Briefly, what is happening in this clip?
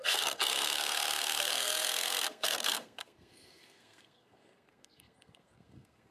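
Cordless drill driving screws into wood, in two runs.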